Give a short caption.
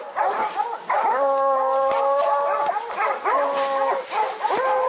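Hunting hounds baying in long, drawn-out howling bays.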